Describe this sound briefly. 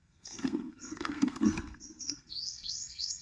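Scattered knocks and rustles.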